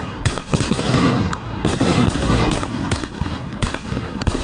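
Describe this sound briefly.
Funke Azul 100-shot fireworks cake firing in rapid succession.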